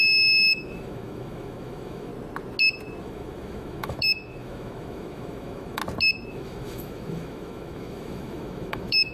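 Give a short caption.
Touchscreen key beeps from an IPL/SHR beauty machine's control panel as its on-screen buttons are tapped.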